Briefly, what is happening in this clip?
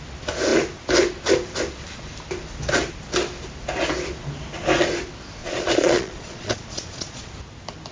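Taps and scratches from handling hair-dye packaging: a cardboard dye box and a plastic developer bottle.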